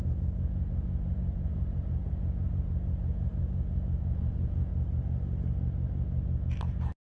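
BMW E39 M5's 4.9-litre V8 idling steadily through a custom exhaust, a loud, even, pulsing note. It cuts off abruptly about six and a half seconds in.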